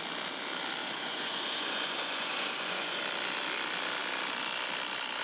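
Cordless electric fillet knife running steadily, its blade cutting down along the backbone of a speckled trout.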